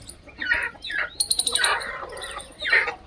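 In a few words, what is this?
chicken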